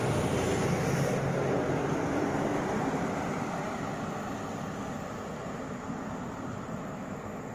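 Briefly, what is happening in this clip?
Scania R580 tractor unit's V8 diesel and the tyres of its multi-axle trailer approaching and driving past.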